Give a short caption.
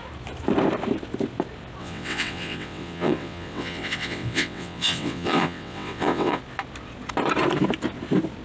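Hard plastic parts of a toy RC car click, rattle and scrape as they are handled and fitted together.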